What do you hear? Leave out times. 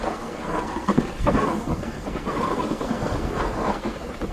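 Wind buffeting the microphone while an electric mountain bike rides over a rough trail.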